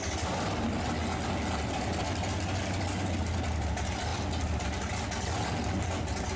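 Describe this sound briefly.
Drag race car's engine running at a loud, steady idle during a pit warm-up.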